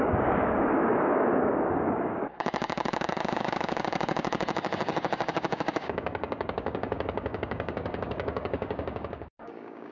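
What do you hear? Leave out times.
An AH-1 Cobra attack helicopter's nose-turret gun firing long, rapid bursts of many shots each, after a loud rumble from the range.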